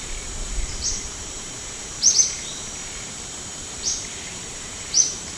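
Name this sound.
chirping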